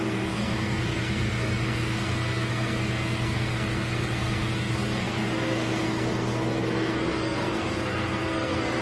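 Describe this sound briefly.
Engine of a tracked heavy-equipment machine running steadily under way, with a steady low hum.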